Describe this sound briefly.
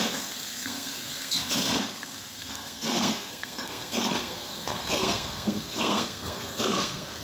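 Peppercorn A1 Pacific steam locomotive 60163 Tornado standing with steam hissing steadily.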